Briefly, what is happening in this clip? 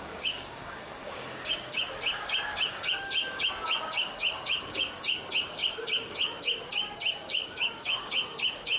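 A few short chirps falling in pitch.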